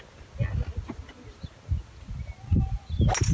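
A golf driver's club face striking a golf ball off the tee: a single sharp crack about three seconds in.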